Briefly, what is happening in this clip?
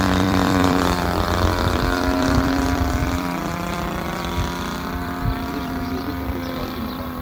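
Extra 360 aerobatic plane flying overhead, its propeller engine giving a steady droning note. The note shifts in steps as the throttle changes.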